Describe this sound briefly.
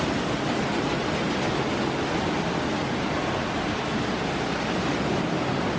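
Ryko SoftGloss XS soft-touch rollover car wash running, its spinning brushes scrubbing a car: a loud, steady rushing noise.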